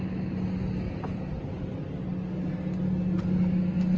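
A steady low hum from a running engine or motor, with a few faint clicks.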